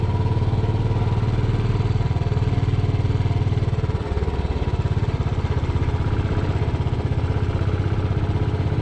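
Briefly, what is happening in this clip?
Motorcycle engine running steadily while the bike cruises along a paved road, with wind and road noise.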